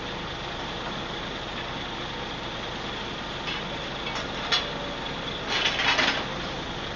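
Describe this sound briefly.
DAF truck's diesel engine running steadily while it powers the hydraulic grab crane loading scrap metal, with a high steady whine over the engine.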